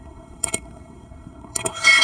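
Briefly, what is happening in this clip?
Two light clicks.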